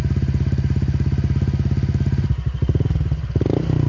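Honda Vario 125's single-cylinder engine running at idle through an SKR racing aftermarket exhaust, with a steady, even beat of exhaust pulses. About halfway through, the beat turns uneven, with short swells near the end.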